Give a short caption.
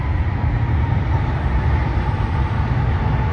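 Jet airliner taking off and passing by at takeoff power.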